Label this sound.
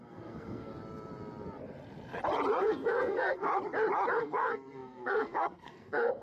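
dog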